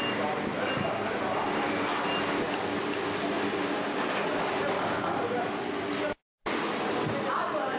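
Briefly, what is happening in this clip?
Factory workshop din.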